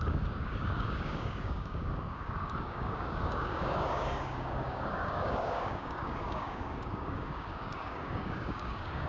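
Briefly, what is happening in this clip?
Wind rushing over the microphone of a moving bicycle, with a steady low rumble of road noise that swells and eases.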